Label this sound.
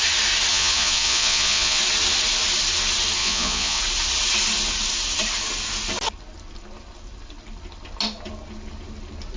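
frying pan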